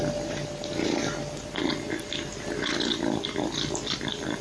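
A tabby kitten chewing: faint, irregular crunching clicks, several a second, getting busier about one and a half seconds in.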